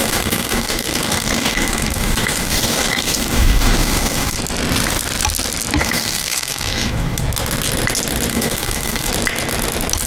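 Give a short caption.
Glass marbles rolling across a hard floor, a continuous rattling rumble broken by many sharp clicks as they knock into one another.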